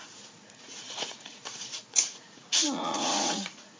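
Paper envelope being handled and opened, with soft rustling and a sharp crack of paper about two seconds in. About two and a half seconds in comes a louder wavering vocal sound, just under a second long.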